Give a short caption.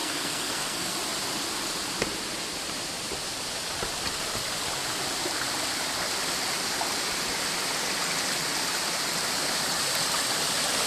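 Small mountain stream running over rocks.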